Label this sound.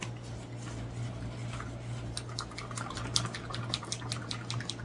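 bottle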